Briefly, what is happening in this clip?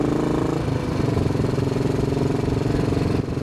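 Royal Enfield Bullet 500's single-cylinder engine running at road speed with wind noise.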